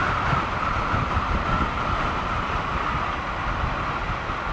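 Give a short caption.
Onboard sound of a Triumph Bonneville T120 parallel-twin motorcycle being ridden at road speed, mostly wind rushing past the helmet-mounted microphone over the engine. A steady high whistle runs through it and drifts slightly lower.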